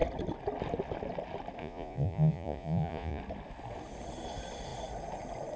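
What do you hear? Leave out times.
Scuba diver breathing through a regulator, heard underwater through a camera housing.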